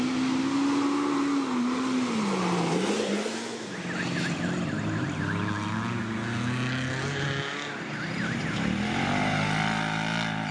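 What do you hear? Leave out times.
Off-road side-by-side UTV's engine racing along a dirt track.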